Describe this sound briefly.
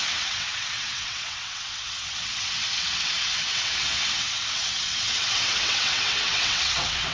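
Ol49 steam locomotive pulling away with a steady, strong hiss of escaping steam over a low rumble.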